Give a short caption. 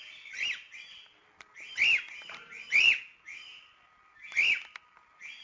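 Cockatiel singing.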